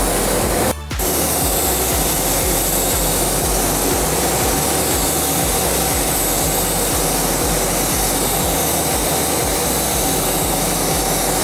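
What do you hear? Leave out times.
Gravity-feed spray gun hissing steadily as it sprays paint onto car body panels, a continuous rush of compressed air.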